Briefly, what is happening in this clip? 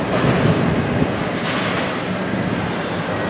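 Double-stack intermodal container cars rolling away on the rails, a steady noise of steel wheels on track.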